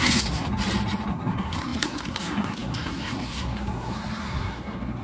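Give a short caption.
Dirty pleated air filters scraping and rubbing as they are slid along the metal filter rack of a Trane fan coil unit.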